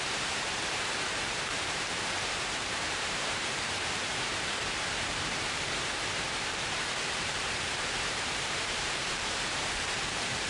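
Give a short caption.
Heavy rain pouring down onto the forest canopy: a steady, even hiss.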